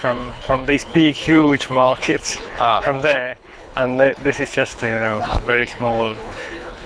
conversation with Andres Kurg about history and trajectory of Baltijaam market
Tallinn, Estonia, 21 April 2008